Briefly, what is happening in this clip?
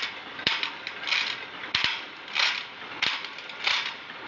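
Automatic saw-blade sharpening machine working along a band saw blade.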